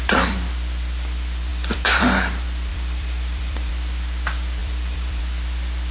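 Steady low hum with faint hiss, with two brief vocal sounds from a man, one right at the start and one about one and a half seconds in.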